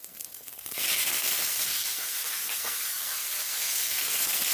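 Baby octopuses dropped into hot olive oil in a frying pan: after a faint crackle of heating oil, a loud, steady sizzle starts suddenly about a second in and keeps going.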